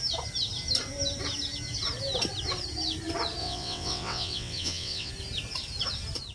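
Chickens clucking softly over a fast, steady run of high bird chirps. The sound cuts off abruptly near the end.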